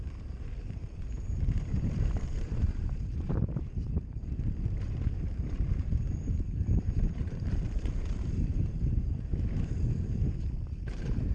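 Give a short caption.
Giant Glory downhill mountain bike running fast down a dirt trail: tyres rumbling over the ground with wind rushing on the camera microphone, and frequent knocks and clatter from the bike over bumps.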